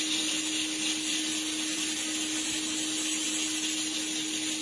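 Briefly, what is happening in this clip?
Sandblasting gun in a blast cabinet hissing steadily as it strips rust off a steel part, over a steady low hum.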